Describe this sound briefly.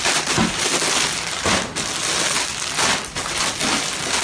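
Clear plastic garment bags crinkling as bagged shirts and shorts are handled and stacked, with several sharp clicks among the rustling.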